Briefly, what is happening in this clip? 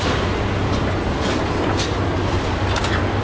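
Diesel engine of a scrap-handling excavator with an orange-peel grapple running steadily with a low hum, with a few sharp metallic clanks and clicks scattered through it.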